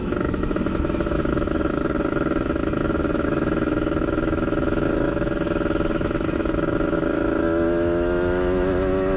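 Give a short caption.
Kawasaki Ninja 150 RR's two-stroke single-cylinder engine under way, its pitch climbing several times as it revs up through the gears, with short dips at the gear changes. Steady wind noise runs underneath.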